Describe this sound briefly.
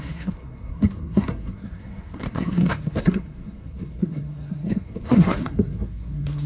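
Scattered clicks, clinks and scrapes of a screwdriver and hands working a knobby rubber tire off its small steel wheel rim.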